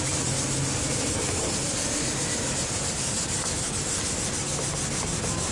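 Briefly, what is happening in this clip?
Cotton balls rubbing machine oil into printed bond paper on a hard tabletop, a continuous scratchy rubbing as the oil soaks in and turns the paper translucent.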